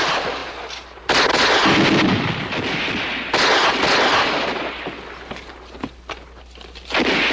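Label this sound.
gunfire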